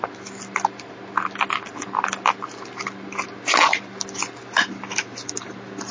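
A small cardboard trading-card box being opened by hand: a string of soft crackles and clicks as the packaging is worked open, the loudest about four seconds in.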